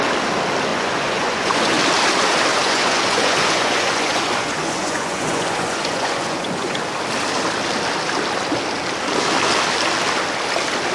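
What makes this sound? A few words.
sea waves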